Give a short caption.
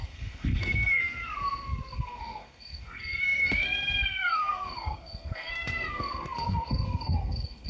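A cat yowling (caterwauling).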